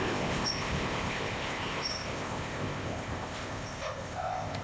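Passenger train carriages rolling past a station platform as the train pulls out, a steady rumble of wheels that slowly fades.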